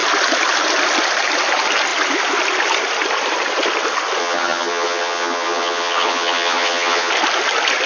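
Small rocky mountain creek rippling and splashing over stones in a steady, even rush of water. It cuts off suddenly near the end.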